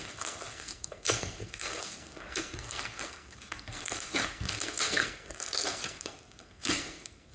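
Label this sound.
slime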